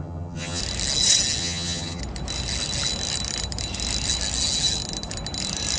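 Spinning reel being cranked, a steady mechanical whirr of the reel's gears as line is wound in. It starts about half a second in, over a low steady rumble.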